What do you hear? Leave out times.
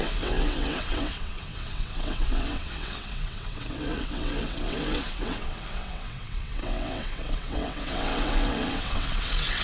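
Dirt bike engine heard from the rider's helmet camera, its pitch repeatedly rising and falling as it revs up and drops back through the gears.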